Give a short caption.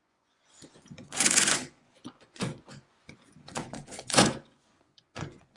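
1897 Dactyle pinwheel mechanical calculator being hand-cranked.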